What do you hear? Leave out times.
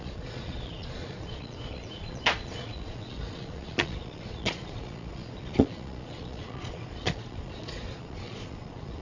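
Shovel digging in heavy, sticky wet clay: about a dozen sharp knocks and scrapes at uneven intervals.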